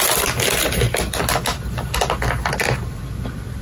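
A paper store receipt rustling and crinkling as it is picked up and handled: a burst of rustle at the start, then a quick run of sharp light ticks and crackles for about three seconds before it settles.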